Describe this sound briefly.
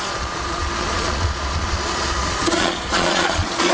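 Apple mill grinding apples into pulp: a steady mechanical grinding noise.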